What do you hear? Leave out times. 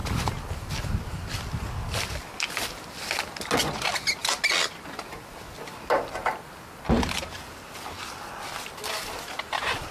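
Footsteps crunching through dry fallen leaves.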